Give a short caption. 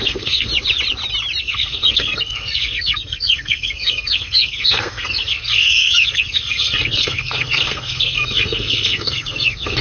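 A crowd of young chicks peeping continuously: many short, high, falling cheeps overlapping.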